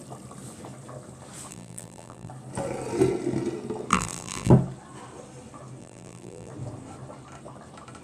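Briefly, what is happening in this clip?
Stainless-steel couscoussier steamer basket and pot being handled, with scattered clanks and short clattering spells of metal knocking and scraping against the glazed ceramic serving dish.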